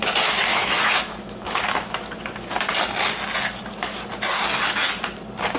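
Blade of a Spyderco Double Bevel C174GP folding knife slicing through a sheet of paper in about four strokes, each a crisp papery rasp. This is a sharpness test, and the edge cuts cleanly: the hollow-ground section slices a little better than the flat-ground tip.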